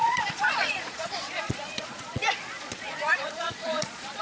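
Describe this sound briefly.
Players and spectators shouting over one another on the field, with a few sharp knocks of the football being kicked.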